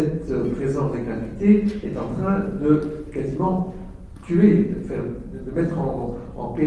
Centre, Ottignies-Louvain-la-Neuve, Belgique - A course of mass media
In the big Agora auditoire, a course about mass media.